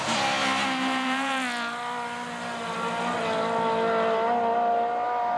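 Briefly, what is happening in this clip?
Rally car engine at full throttle on a gravel-and-snow special stage.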